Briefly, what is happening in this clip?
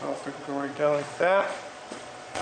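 A brake caliper being handled and refitted over the rotor.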